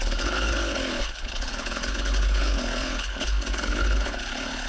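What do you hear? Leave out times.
Off-road enduro motorcycle engine revving up and down in short bursts as the bike is worked slowly over rocks and logs, with knocks and clatter from the bike bouncing over the rough ground.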